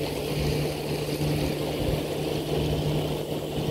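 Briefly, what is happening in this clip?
Shoreline ambience: shallow water moving among rocks, with wind and handling noise on the microphone.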